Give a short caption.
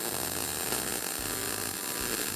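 MIG welding arc crackling and hissing steadily as a bead is laid on steel.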